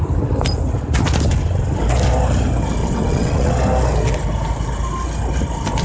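Bajaj Discover 150F motorcycle running as it rides off, with a steady low rumble of engine and wind on the phone's microphone, and a few short clicks and rattles.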